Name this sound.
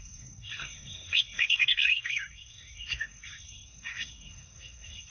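bulbul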